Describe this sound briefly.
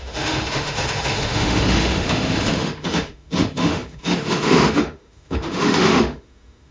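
A small hand roller rolled back and forth over a paper-faced glass tile mosaic, pressing the tiles into the thinset so they adhere.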